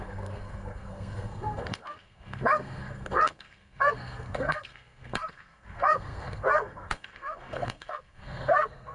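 A leashed dog barking repeatedly, often two barks close together, at a decoy during bite-work agitation, with about five sharp whip cracks spread through it.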